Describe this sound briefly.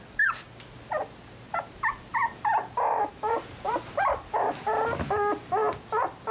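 Young Shetland Sheepdog puppies whining and yipping in a string of short, high-pitched calls.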